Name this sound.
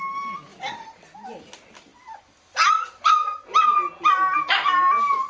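dog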